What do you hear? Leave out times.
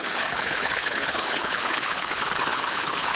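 Water gushing in strong streams from two PVC pipe outlets and splashing onto wet ground and leaves, a steady rushing noise.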